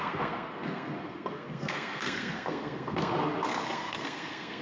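Hockey sticks clacking and slapping during play on a dry floor: a handful of sharp hits, the loudest near the end, each echoing around a large hall over a steady din of play.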